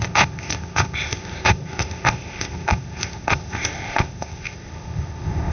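Ratcheting box-end wrench clicking as it is swung back and forth on a bolt: about a dozen sharp metallic clicks, irregularly spaced, that stop a little over three and a half seconds in. A faint low hum runs underneath.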